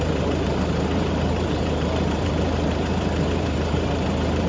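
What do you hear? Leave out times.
Land Rover engine idling steadily, with a constant low hum, picked up by a camera on the bonnet.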